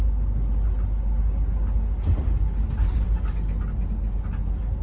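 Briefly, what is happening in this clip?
Shuttle bus under way: a steady low rumble of engine and road.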